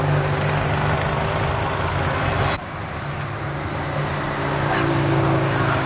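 An engine running steadily with a low hum. It drops off abruptly about two and a half seconds in, then comes back and slowly swells.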